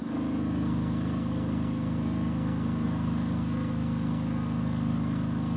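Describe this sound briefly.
Kirloskar iGreen 5 kVA diesel generator being started.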